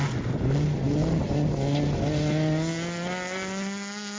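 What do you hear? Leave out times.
Rally cars, among them Peugeot 206s, driven hard one after another, their engines revving high with the pitch climbing and dropping at each gear change and lift. The sound jumps abruptly from one car's pass to the next several times.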